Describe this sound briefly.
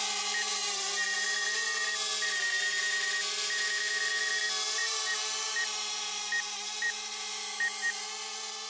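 DJI Mavic Air quadcopter hovering and climbing away.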